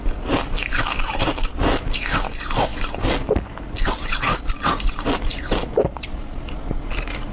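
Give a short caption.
Ice coated in matcha powder crunching and cracking as it is bitten and chewed, in dense, irregular crunches held close to the microphone.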